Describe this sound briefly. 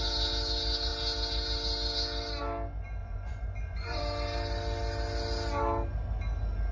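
Horn of CN's EMD SD75I locomotive 5641 sounding the grade-crossing signal (long, long, short, long) as several steady chord tones over the locomotive's running diesel engine.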